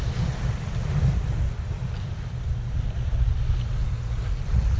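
Wind buffeting the microphone: a low, unsteady rumble.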